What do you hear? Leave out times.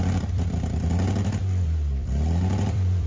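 1960 Austin-Healey Sprite's four-cylinder engine cold started after long standing.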